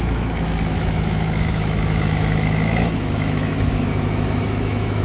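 Construction machine's engine running steadily, with a faint high whine over it for a second or so that stops about three seconds in, where the engine's pitch shifts slightly.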